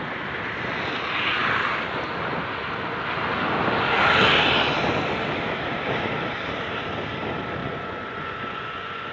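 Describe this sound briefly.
Wind rushing over the microphones and tyre noise from a bicycle rolling along a paved road.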